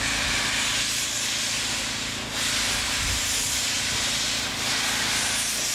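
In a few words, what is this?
steam locomotive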